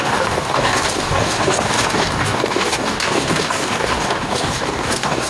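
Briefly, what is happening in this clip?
Several horses' hooves clip-clopping on a paved street: a dense, uneven run of knocks that goes on without a break.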